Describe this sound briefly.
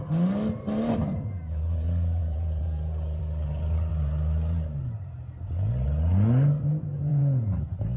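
Demolition derby mini trucks' engines revving hard and dropping back, again and again, as the trucks ram and spin their wheels.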